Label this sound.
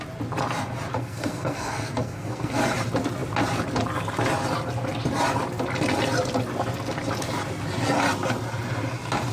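spoon in pot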